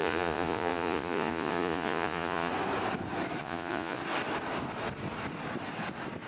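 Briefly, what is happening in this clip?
Jet engines of Airbus A321neo airliners running at low taxi thrust, a steady rushing hum, with gusty wind buffeting the microphone.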